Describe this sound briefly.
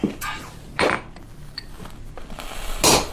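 Hand hammer striking a slot punch driven into a hot steel bar on an anvil, punching a slot.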